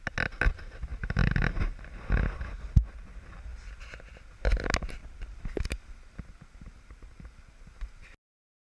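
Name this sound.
wind and waves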